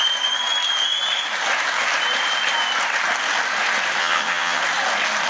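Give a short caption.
Crowd applauding, steady clapping throughout.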